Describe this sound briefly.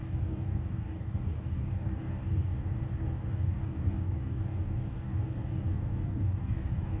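Airliner taxiing slowly on the ground, heard from inside the cabin: a steady jet-engine drone and low rolling rumble with a few constant humming tones, unchanging throughout.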